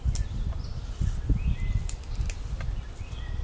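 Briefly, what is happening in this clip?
Hands snapping and pulling apart the stems of fresh wild mountain greens: scattered crisp snaps.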